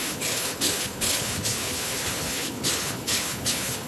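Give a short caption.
BULL BLSG01-827 HVLP spray gun hissing as it sprays a thin first coat of base-coat paint. One longer pass comes first.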